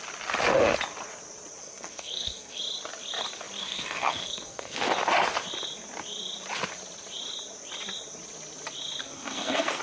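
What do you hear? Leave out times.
A steady high-pitched insect drone, with runs of short high chirps. Over it come irregular crunching and snapping as an Asian elephant breaks and chews banana stalks.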